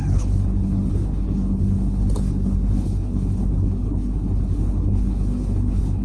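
A kitten's meow, falling in pitch, ends about half a second in. It gives way to a steady low rumble of kittens purring.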